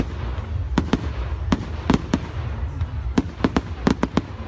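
Fireworks display: aerial shells and crackling stars bursting in a rapid, irregular string of sharp bangs and pops, about a dozen in under five seconds, over a steady low rumble.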